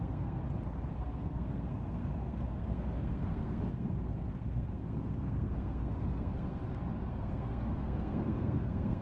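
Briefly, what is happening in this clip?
Steady low rumble of harbour tugboats' diesel engines working to move a large cargo ship, mixed with wind buffeting the microphone.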